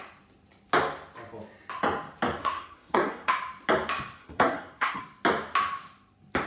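Table tennis ball clicking back and forth off rubber paddles and a wooden dining table in a rally, about two to three hits a second, some hits leaving a brief ring. The hits pause briefly about half a second in and again near the end.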